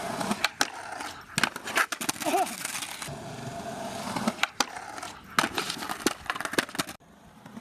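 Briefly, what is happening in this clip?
Skateboard wheels rolling over rough concrete.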